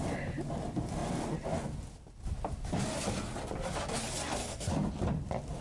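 Wolf-dog hybrid chewing and thrashing a plastic wading pool: irregular cracking, crunching and scraping of the plastic with knocks and scuffs.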